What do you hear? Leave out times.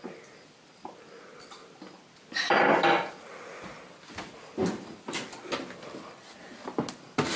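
Kitchen clatter as an oven is opened and a box is handled on its metal wire rack.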